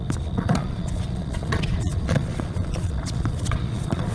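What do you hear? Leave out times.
Tennis ball being hit back and forth on a hard court.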